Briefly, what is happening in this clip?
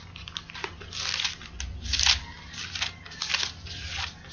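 Pages of a paper Bible being leafed through to find the next passage.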